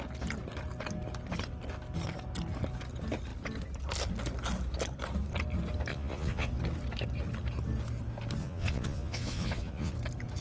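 A person eating close to the microphone: chewing with many small wet smacks and clicks, over a steady low hum.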